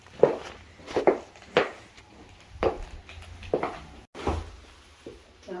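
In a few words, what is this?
voice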